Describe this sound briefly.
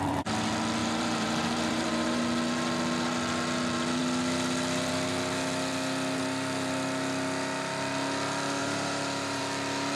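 Single-engine modified pulling tractor's engine running at high revs under load.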